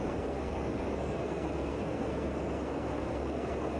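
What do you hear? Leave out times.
Tecnam P92 light aircraft's piston engine and propeller droning steadily in flight, the sound unchanging in pitch and loudness.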